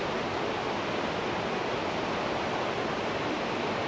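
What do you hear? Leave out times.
Mountain river rushing over boulders in a narrow gorge, a loud, steady rush of white water.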